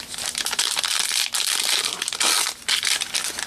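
Foil wrapper of a 2023 Panini Prizm Draft Picks basketball card pack crinkling as it is handled, a dense irregular run of crackles.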